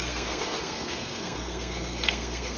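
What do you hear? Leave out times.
Bottle packaging line running: a slat-chain conveyor carrying amber capsule bottles past an induction cap sealer and a labelling machine.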